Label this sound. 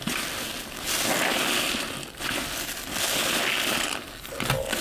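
sponge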